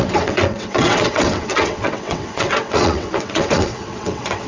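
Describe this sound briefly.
A gas furnace being taken apart by hand: sheet-metal panels and parts clattering, scraping and knocking, with wiring being pulled.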